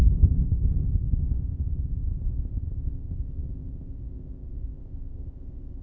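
Sea surf: waves breaking as a low, steady wash of noise that slowly fades out.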